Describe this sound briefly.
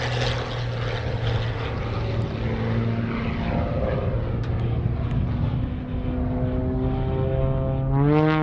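Custom-built MXS-RH aerobatic monoplane's piston engine and propeller running at high power through aerobatic manoeuvres. Its pitch repeatedly swoops up and down as the plane passes and turns.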